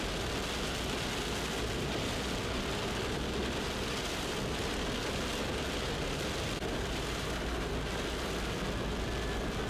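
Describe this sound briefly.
Rain on a car's roof and windshield, heard from inside the vehicle.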